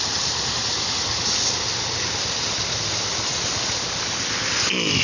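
Steady rushing of water from a lit fountain pool, with a low hum underneath. Near the end a man's voice makes a short sound that falls in pitch.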